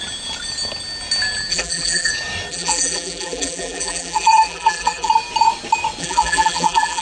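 Sheep bells clinking and ringing as the crowded flock shifts about. From about halfway through, a bell jingles rapidly.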